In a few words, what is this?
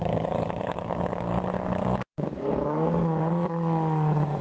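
car engine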